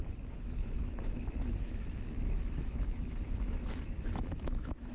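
Electric mountain bike ridden along a rough woodland trail: steady wind and ride noise on the camera microphone, heaviest in the lows. Sharp knocks and rattles of the bike over bumps come from about four seconds in.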